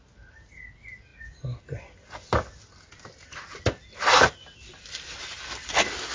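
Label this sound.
handling noise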